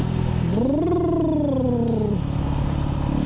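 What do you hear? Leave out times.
Bajaj Pulsar NS200's single-cylinder engine running under way on a dirt track.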